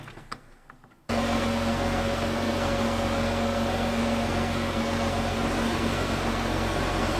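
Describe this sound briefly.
A few clicks and handling knocks.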